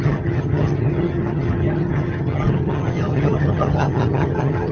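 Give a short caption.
Chatter of a group of people over a steady engine hum.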